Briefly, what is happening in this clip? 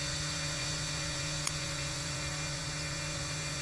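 A steady low electrical-sounding hum with several held tones.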